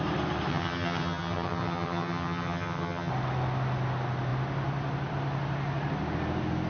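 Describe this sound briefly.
Truck and car engines running as a line of vehicles creeps past.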